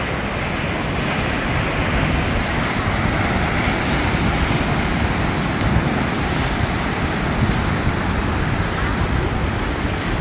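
Sea surf breaking and washing over rocks and sand in rough weather, a steady rush, with wind rumbling on the microphone.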